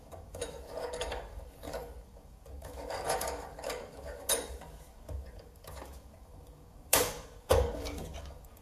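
Hand twisting an old thermostatic radiator valve head off its valve body: plastic rubbing and scraping in short, uneven strokes. A few sharp knocks come in the last few seconds.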